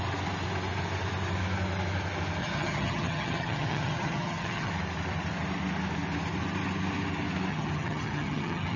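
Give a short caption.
Rice combine harvester's diesel engine running steadily as the machine cuts and threshes rice, a constant low drone over a mechanical rush of noise.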